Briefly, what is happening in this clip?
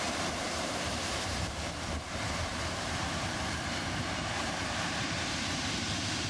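Storm waves breaking and washing up over a shingle beach.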